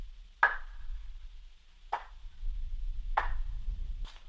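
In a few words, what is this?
firewood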